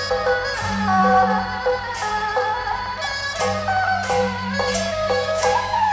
Cianjhen, Kaohsiung - traditional temple festivals
17 March 2012, ~17:00